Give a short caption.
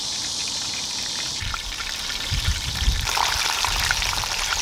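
A whole flour-coated chicken deep-frying in hot oil in a cast-iron pot-lid griddle (sot-ttukkeong): steady sizzling with fine crackles.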